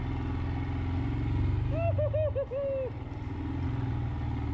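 Royal Enfield Himalayan's single-cylinder engine running under way, its low steady thump shifting in pitch a couple of times with the throttle. About one and a half seconds in, the rider's voice sings a brief run of 'da-da' syllables over it.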